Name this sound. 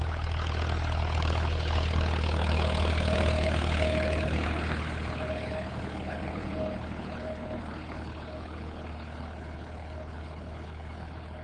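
tractor engine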